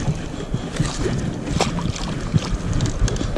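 Hooked bass splashing at the water's surface as it is brought to the boat, with irregular knocks and clicks over wind noise on the microphone.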